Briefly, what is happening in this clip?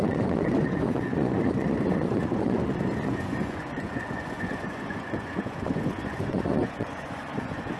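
Detroit Diesel Series 60 12.7 L inline-six turbo diesel of a 1993 Kenworth W900 semi truck running steadily, with a thin steady high whine over the engine sound.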